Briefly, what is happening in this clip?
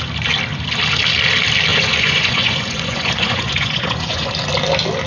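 A stream of water pouring into the stainless-steel kettle of a Brewzilla 65L all-in-one brewing system, splashing steadily into the shallow water at the bottom as the kettle fills.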